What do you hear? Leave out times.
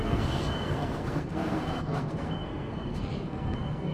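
Steady low mechanical rumble of an urban or building background.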